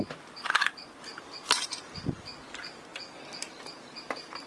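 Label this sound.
circuit board handling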